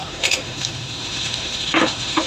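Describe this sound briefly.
Metal spatula scraping and clinking against a kadai while boiled taro leaves are turned into a frying mix of prawns and chana dal, over a steady frying sizzle. Scattered sharp clinks.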